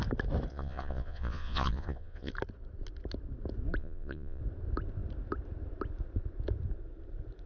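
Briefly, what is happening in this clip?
Water sloshing and gurgling as a rainbow trout is handled in the river shallows, with wind buffeting the action-camera microphone.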